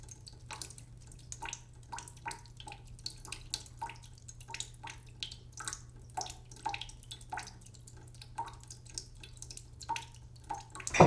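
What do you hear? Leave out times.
Purple cauliflower and potatoes frying in a pan, with faint irregular crackles and pops of hot oil.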